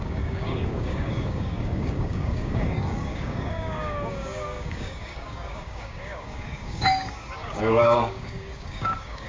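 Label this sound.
wind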